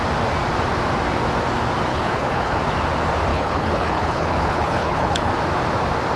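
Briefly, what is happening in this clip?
A train rolling past on the mainline: a steady rumble and hiss of wheels on rail.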